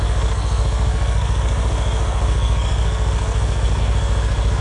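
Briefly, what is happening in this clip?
Truck engine idling, a steady low drone that does not change.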